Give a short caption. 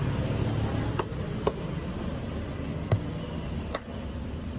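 Roti dough being slapped flat between the palms for a tandoor.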